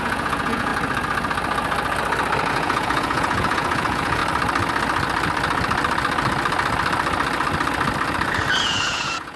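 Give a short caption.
Tractor engine running steadily with a fast, even chugging beat.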